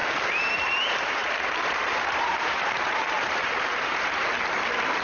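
Large theatre audience applauding steadily, with a short rising whistle from the crowd about half a second in.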